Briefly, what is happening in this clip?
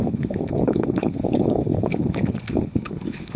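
Wind rumbling on the microphone, with soft wet squelches and clicks from hands working spice paste and fish pieces in an earthen pot.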